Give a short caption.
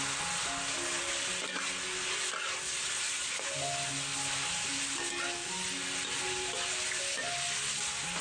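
Metal spatula scraping and clacking against a wok of garlic and green onion frying in hot oil.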